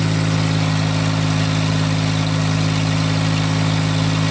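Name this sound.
diesel engine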